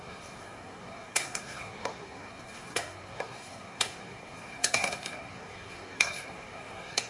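Irregular metallic clinks and knocks of a steel spoon and steel pot against the rim of a large aluminium cooking pot, as washed basmati rice is scooped and tipped into the biryani's masala water. The clinks come singly or in quick clusters, about one a second, over a faint steady hiss.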